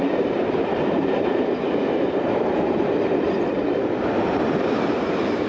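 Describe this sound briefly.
Passenger coaches of a locomotive-hauled train rolling steadily past on the rails, wheels clicking over the track joints.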